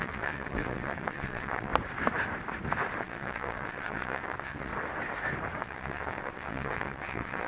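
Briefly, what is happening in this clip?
Wind rushing over the camera microphone during a fast ride on horseback.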